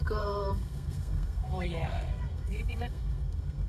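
Steady low rumble of a car's road and engine noise heard from inside the cabin while driving, under Thai speech.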